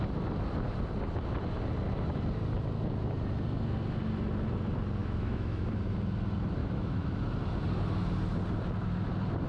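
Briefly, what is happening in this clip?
Harley-Davidson Street 750's liquid-cooled V-twin engine running steadily at low speed in slow traffic, a low engine note under wind noise on the microphone.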